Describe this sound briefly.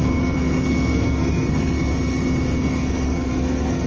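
Military helicopter's engine and rotor running steadily.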